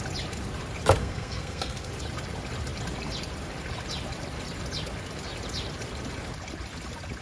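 Water from a spout pouring steadily into a garden pond, a continuous trickling splash. A sharp knock right at the start, the loudest moment, and a smaller one about a second in; faint short high chirps come and go.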